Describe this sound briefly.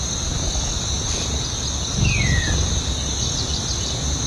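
A steady high insect chorus drones in two even bands throughout.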